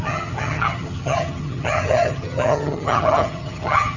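Dogs barking repeatedly, about two to three barks a second, with one longer falling call a little past halfway, over a steady low hum.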